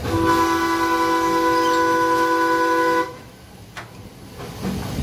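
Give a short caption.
Heritage-style electric streetcar running on its rails with a steady rumble and clicks of the wheels over the track.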